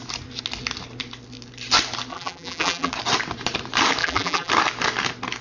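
Shiny wrapper of a 2015-16 O-Pee-Chee hockey card pack being torn open and crinkled by hand: a busy run of sharp crackles and rips, the loudest a single snap near two seconds in.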